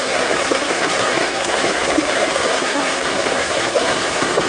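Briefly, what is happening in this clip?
A river stream running: a steady, even rush of flowing water.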